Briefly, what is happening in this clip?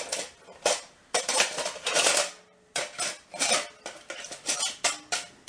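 Tin snips cutting the sheet-metal housing of a recessed light can: irregular sharp metallic snips, crinkling and clinking of the cut metal as the can is handled.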